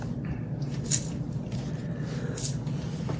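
Clear plastic wrapper crinkling as it is handled, in two short bursts about a second and a half apart, over a low steady hum.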